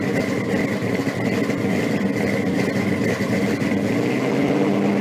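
The supercharged V8 of a blown pro street 1970 Camaro idling steadily.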